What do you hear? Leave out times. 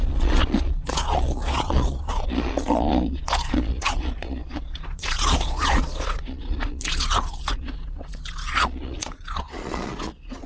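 Freezer frost crunching as it is bitten and chewed by the spoonful, dense crackly crunches one after another with short pauses.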